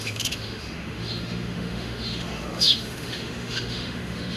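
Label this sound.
sparrow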